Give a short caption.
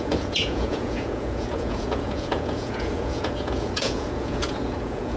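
Scattered light clicks and taps from hand work on a wall-mounted thermostat base.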